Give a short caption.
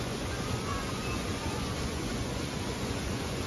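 Waterfall pouring over rock into a churning plunge pool: a loud, steady rush of falling water.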